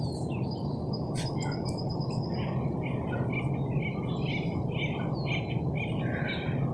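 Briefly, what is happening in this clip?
Several wild songbirds calling at a riverside.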